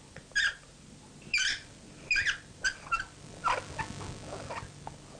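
Wooden screw cap on an antique chisel handle being unscrewed by hand, its timber threads giving a series of short squeaks.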